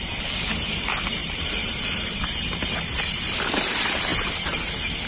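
Night insects chirring in a steady high-pitched drone, with faint footsteps on a dirt path and a brief rustle about three and a half seconds in.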